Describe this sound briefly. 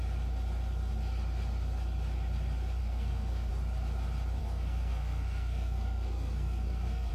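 Steady low hum with a faint even hiss: room tone, unchanging throughout.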